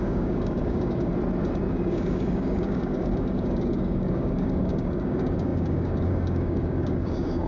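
Toyota 4x4 driving at speed, its engine and tyre noise heard from inside the cab as a steady drone. A deeper low hum joins about five and a half seconds in.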